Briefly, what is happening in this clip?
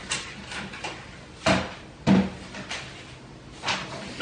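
Handling noises at a desk.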